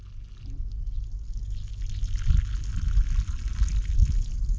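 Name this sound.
water pouring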